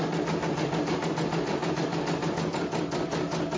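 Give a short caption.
CNY E900 portable computerized embroidery machine stitching a design: a steady, very rapid run of needle strokes.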